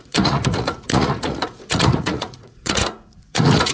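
Several heavy clunks, roughly one a second, each trailing off, as the starter is tried on an old abandoned farm tractor that turns out to be left in gear.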